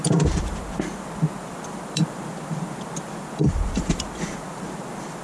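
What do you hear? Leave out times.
Small metal clicks and knocks of needle-nose pliers and a pick tool working on an electric fuel pump's brush plate and contacts, with a few dull thumps of parts and tools against the bench.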